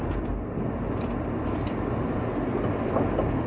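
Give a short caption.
Steady engine hum and road noise of a vehicle being driven, heard from inside the cab.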